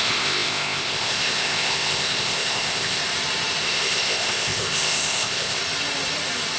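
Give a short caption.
Metal lathe running, its cutting tool turning the face of a spinning cast brake disc.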